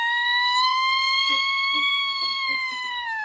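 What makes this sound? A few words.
woman crying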